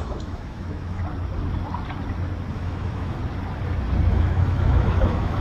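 River water trickling and running along a kayak's hull as it moves through the current, over a steady low rumble that grows louder near the end.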